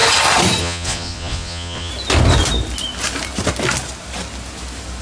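The Citroën 2CV's air-cooled flat-twin stops cranking on the starter for a compression test and spins down within about a second. A single sharp thunk comes a little over two seconds in, followed by a few faint bird chirps.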